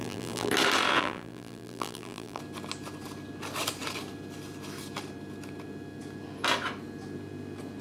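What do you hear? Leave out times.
Small plastic Kinder Surprise toy pieces and their clear plastic wrapper being handled: scattered light clicks and short rustles.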